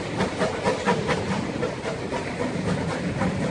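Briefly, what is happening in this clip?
Rebuilt Bulleid Battle of Britain class steam locomotive 34052 pulling away.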